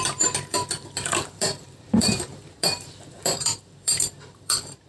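Metal teaspoon stirring in a small white ceramic bowl, clinking against its sides and bottom about twice a second in an uneven rhythm, dissolving citric acid in water.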